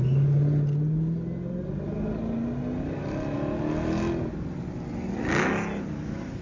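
Dodge Hellcat's supercharged 6.2-litre V8 accelerating hard, its pitch climbing steadily for about four and a half seconds. A short sharp burst of noise follows about a second later.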